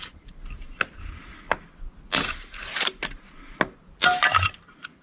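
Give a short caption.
Hatchet splitting small pieces of firewood into kindling: a string of sharp, irregularly spaced cracks and knocks as the blade strikes and splits the wood.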